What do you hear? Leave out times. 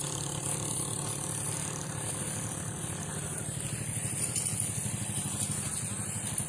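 Motorcycle engine idling steadily: a low, evenly pulsing hum.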